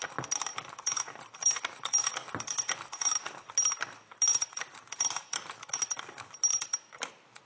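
W.E. Pratt Model T screw jack worked by its handle: the ratchet pawl clicks over the gear teeth about twice a second, each click with a brief high metallic ring.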